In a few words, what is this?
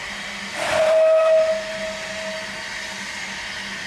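steam locomotive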